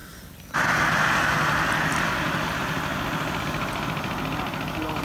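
An engine running steadily. It comes in abruptly about a second in and slowly fades, and a sharp click sounds near the end.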